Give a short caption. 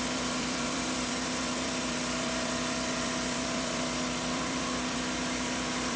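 TimberKing B-20 band sawmill running steadily: its engine holds an even speed with a high hiss over the motor as the saw head feeds slowly along a log, cutting a board.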